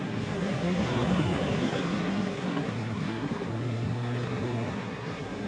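Road traffic: the low hum of nearby vehicle engines running over a steady wash of road noise, the hum fading out about five seconds in.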